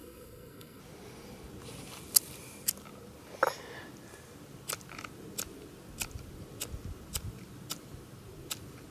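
Small SOL spark striker being struck over and over at a roughed-up WetFire tinder cube, making short, sharp scratchy clicks. They come singly at first, then about twice a second through the second half. The tinder is not catching the sparks.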